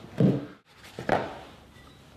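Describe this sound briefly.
Cheap 180/320-grit combination whetstone soaking in a plastic tub of water, fizzing with a steady high hiss as air bubbles escape from its pores while it saturates.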